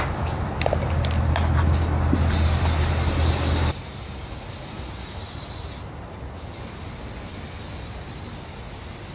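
Aerosol spray can: a few sharp clicks, then a hissing spray burst of about a second and a half that cuts off abruptly about three and a half seconds in. Faint steady background noise follows.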